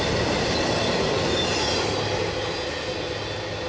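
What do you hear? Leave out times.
Train rolling past, wheels clacking over the rail joints with steady wheel squeal.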